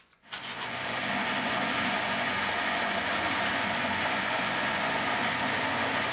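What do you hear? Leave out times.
A small part rubbed back and forth by hand on an abrasive sheet, in quick scraping strokes, broken by a brief pause part way through.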